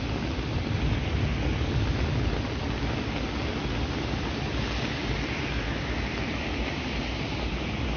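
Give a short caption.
Steady rush of floodwater running over and pouring down through a street storm-drain grate. The grate is taking in only a small part of the water running across the road.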